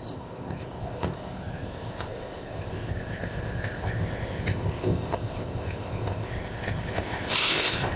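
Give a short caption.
Belitronic electric jigging machine running, hauling line up over a steel roller with a steady motor hum, a few rising and falling whines and scattered light clicks.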